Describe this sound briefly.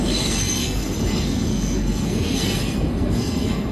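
Cabin sound of a Moscow Metro 81-740/741 articulated train running underground: a steady rumble of wheels and running gear.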